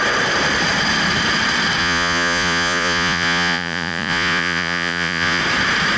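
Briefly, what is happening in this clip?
Steady rush of freefall wind buffeting a camera's microphone, loud and unbroken, with a few steady whistling tones riding on the noise.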